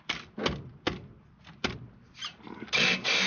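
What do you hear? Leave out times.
Metal tools clinking and knocking.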